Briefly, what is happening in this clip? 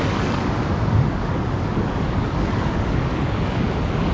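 Ocean surf breaking and washing over the rocks, a steady rush of churning seawater, with wind buffeting the microphone.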